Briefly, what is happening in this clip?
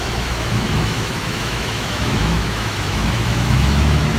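Heavy rain hissing steadily on a flooded street, with vehicles driving through the water.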